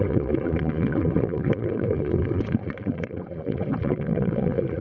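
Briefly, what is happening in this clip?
Muffled, steady underwater rumble with the gurgling of scuba divers' exhaled bubbles and scattered small clicks.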